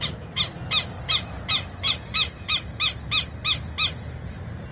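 Southern lapwing calling: a rapid series of about a dozen sharp, strident notes, about three a second, stopping about four seconds in.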